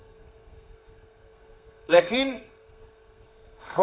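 A man talking to camera, with a pause of about two seconds at the start, then a short phrase and more speech near the end. A faint steady hum runs underneath, heard plainly in the pause.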